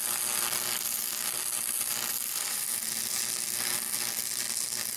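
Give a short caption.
Electric arc welding on the steel loader arm.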